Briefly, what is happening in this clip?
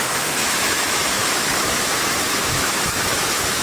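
Floodwater pouring over the edge of a road in a steady rushing stream, splashing onto gravel below.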